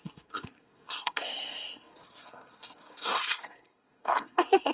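A few light clinks and knocks of metal cutlery and cookware, interspersed with short vocal sounds such as a cough.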